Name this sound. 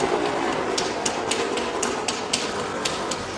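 clicks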